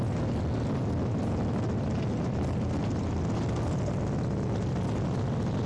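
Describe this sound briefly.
Motorcycle on the move.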